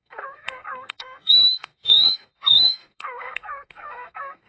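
Female grey francolins (teetar) calling in quick runs of short notes that drop in pitch, several a second. About one and a half seconds in come three loud, clear whistles, each rising slightly and lasting a fraction of a second.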